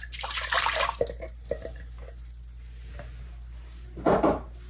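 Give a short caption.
Sourdough starter discard being tipped out of a glass jar into a glass mixing bowl: wet plops and drips as it slides out.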